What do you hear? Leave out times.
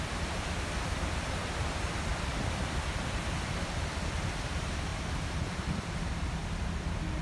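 Steady rush of a ferry's churning wake, with wind buffeting the microphone heavily in the low end.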